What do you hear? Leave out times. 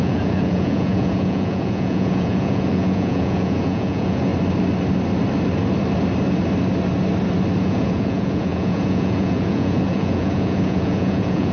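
Seaplane's propeller engine droning steadily in cruise, heard from inside the cabin as a loud, even low hum.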